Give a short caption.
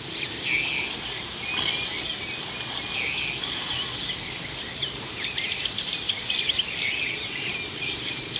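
A steady, high-pitched chorus of insects.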